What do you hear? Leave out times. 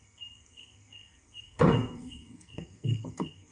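Knocks and clicks from a hand working the temperature dial inside a Samsung two-door fridge.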